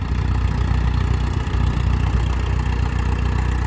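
Mahindra Arjun 555 tractor's diesel engine running steadily under load as it pulls a laser land leveller across loose soil.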